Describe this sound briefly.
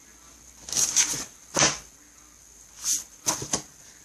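Paper handling at a desk.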